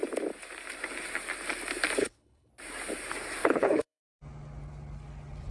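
Blizzard wind gusting hard across the microphone, cut off twice by brief near silences. After the second break a steady low hum runs under a rumble of wind.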